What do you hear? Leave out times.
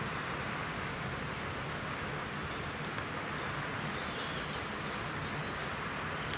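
Small songbirds singing.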